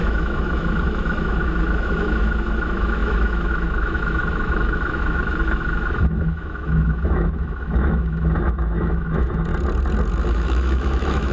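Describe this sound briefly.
Auster J4 light aircraft's engine and airflow heard close from the wing.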